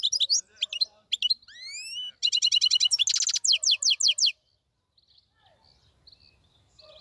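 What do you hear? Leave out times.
Wild-caught European goldfinch singing.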